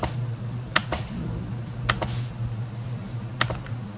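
Sparse clicks of a computer mouse and keyboard: three quick pairs of clicks about a second apart, then a single click, over a low steady hum.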